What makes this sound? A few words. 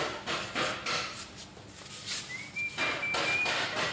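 knocking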